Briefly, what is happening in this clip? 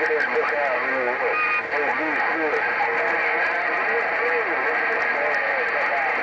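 A President HR2510 radio's speaker plays other operators' voices on 27.085 MHz, heard through a steady band of static that makes the words hard to make out.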